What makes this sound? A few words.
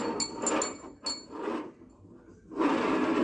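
pushrod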